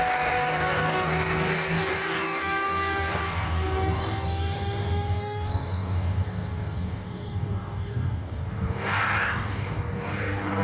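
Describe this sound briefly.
Gaui R5 radio-controlled helicopter in flight: a steady whine from its motor and rotors.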